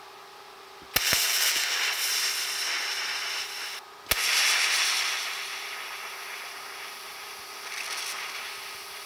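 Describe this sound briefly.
TIG welder tacking a sheet-steel patch panel into a truck cab's filler-neck hole.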